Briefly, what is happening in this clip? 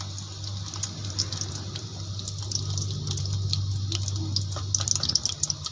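Sliced onions sizzling in hot ghee in a pan, a dense crackle of fine pops.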